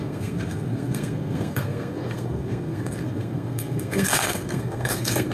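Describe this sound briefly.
Crisp, hollow puchka (pani puri) shells crackling and crunching as they are chewed and broken open by hand, in short scattered bursts of sharp crackles.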